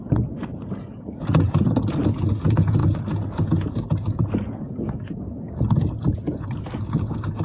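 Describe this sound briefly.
Wind buffeting the microphone and water lapping and slapping against the hull of a small outrigger fishing boat on choppy sea.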